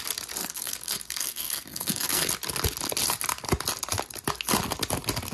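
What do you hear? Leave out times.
The wrapper of a 2022 Donruss football hanger pack being torn open and crinkled by hand.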